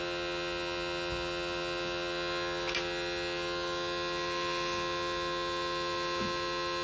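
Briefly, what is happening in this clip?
Steady electrical mains hum made of several constant tones.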